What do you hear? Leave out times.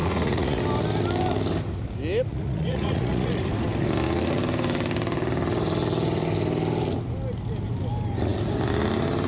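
ATV engines running and revving through mud, the nearest one carrying the camera.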